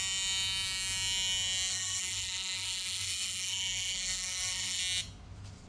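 Ladybug bristlebot's tiny vibration motor buzzing as the robot scoots across a tile floor on its bristles, a steady high-pitched electric buzz. About five seconds in the buzz drops and turns quieter and duller.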